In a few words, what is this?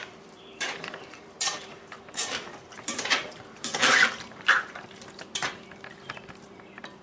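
spoon stirring pot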